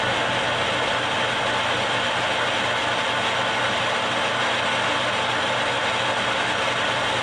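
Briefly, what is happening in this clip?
Metal lathe running steadily while turning a 4140 steel bar down to a valve stem. It is an even mechanical hum with several steady tones held throughout, over the noise of the cut.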